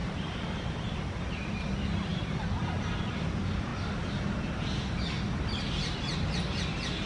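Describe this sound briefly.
Birds chirping and calling over a steady low background rumble.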